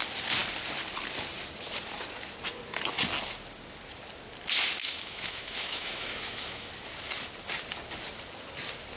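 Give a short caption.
Steady high-pitched trilling of forest insects, with a few sharp knocks and clicks scattered through it.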